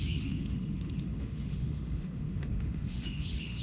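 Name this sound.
bird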